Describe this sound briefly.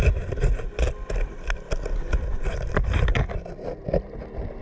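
Underwater sound on a diver's camera.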